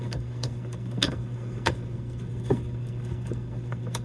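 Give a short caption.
Plastic wiring-harness connectors being pushed into a car radio module behind the dash: scattered sharp clicks and small rattles of plastic and wiring, irregularly spaced, over a steady low hum.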